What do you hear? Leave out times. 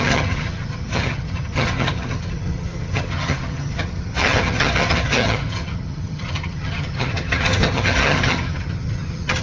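Tracked excavator with a log grapple running, its engine a steady low drone, while logs knock and clatter against each other and the truck bed as they are gripped and loaded.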